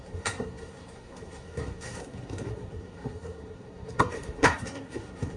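Plastic fender liner and bumper edge on a Honda Accord being worked into place by hand: scattered plastic clicks and knocks, the loudest a little past the middle, and a longer burst near the end.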